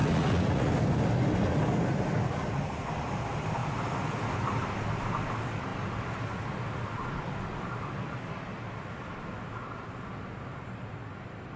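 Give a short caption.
A long freight train of high-sided open wagons rolling past, with steady wheel-on-rail noise.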